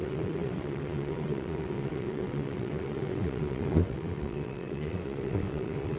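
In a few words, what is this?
subway train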